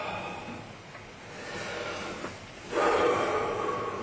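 A man breathing hard in gasping breaths, three of them, the last and loudest starting about three seconds in with a little voice in it. It is the heavy, excited breathing of a hunter just after shooting a deer.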